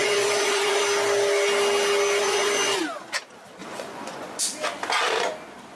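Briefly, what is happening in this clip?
Hericaine H11 cordless vacuum running with its electric mop head, the two round pads spinning, a steady motor whine.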